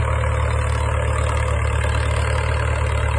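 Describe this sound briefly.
Fordson E27N Major tractor engine running steadily under load as it pulls a trailed plough through the soil. The engine note stays even, without revving up or down.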